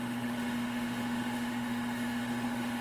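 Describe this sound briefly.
Sears Tower home-movie projector running, its motor giving a steady, even buzzing hum with no change in speed.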